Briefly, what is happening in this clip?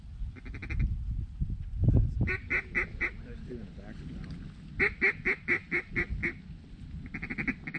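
Mallard duck call blown in repeated strings of quick quacks, string after string, to draw circling mallards in to the decoys.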